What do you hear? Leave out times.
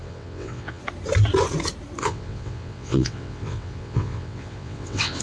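Scattered light clicks and taps of hand work: a hot glue gun being worked along the edge of a plastic MP3 player module panel set into a fibreboard box, and fingers pressing the panel in. The sounds are faint and sparse.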